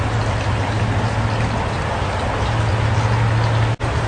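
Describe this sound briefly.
Steady rain falling, with individual drops ticking against it and a low hum underneath.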